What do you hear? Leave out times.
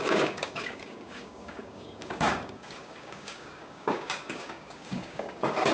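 Dishes and cutlery being handled: irregular knocks and clatters, a few of them ringing briefly as clinks.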